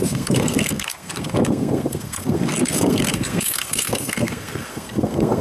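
Handling noise close to the microphone: irregular rustling with light clicks and metallic rattles as gear is moved by hand.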